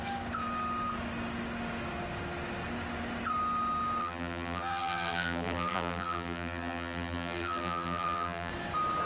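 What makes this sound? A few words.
excavator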